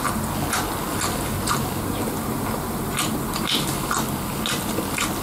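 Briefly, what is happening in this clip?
Chopsticks clicking and scraping against ceramic bowls and a plate during a meal: many small, irregular taps and clinks.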